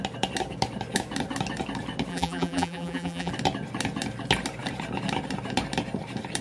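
Egg wash being whisked with a utensil in a ceramic bowl: quick, irregular clicks of the utensil against the bowl, several a second, over the swish of the beaten egg.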